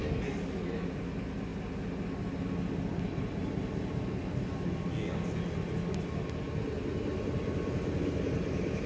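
Ford F-150's 5.4 Triton V8 idling steadily, a low even rumble.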